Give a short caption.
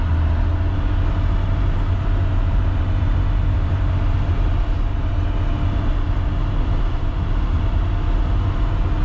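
MaxxForce DT inline-six diesel of an IC CE school bus running steadily at highway cruise, heard from the driver's seat over road noise.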